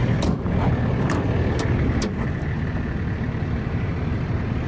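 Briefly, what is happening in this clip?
A truck engine idling with a steady low rumble, broken by several sharp clicks and knocks.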